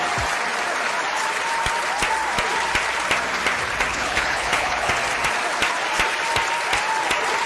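Dense, steady applause, many hands clapping, with a few thin whistles over it.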